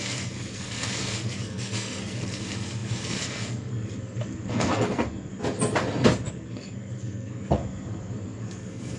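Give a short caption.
A spoon scraping and clinking against a stainless steel pot as powder is spooned in from a plastic bag, with crinkly plastic packaging rustling, over a steady low hum.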